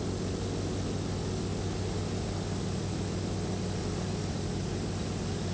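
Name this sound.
airboat engine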